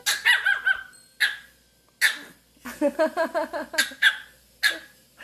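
Small Pomeranian barking crossly in short, high-pitched yaps, with a quick run of barks about two and a half seconds in.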